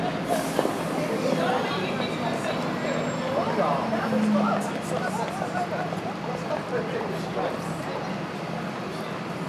This is a recording made at the Manchester Piccadilly bus station. It was a chilling afternoon, yet, very busy as usual.